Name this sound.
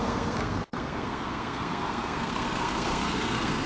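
bus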